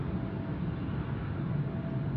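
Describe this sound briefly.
Twin-engine jet airliner passing low overhead on final approach with its landing gear down.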